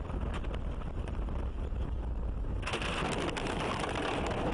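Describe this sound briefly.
A vehicle running down a rough dirt road, heard as heavy road rumble and wind buffeting on the camera's microphone.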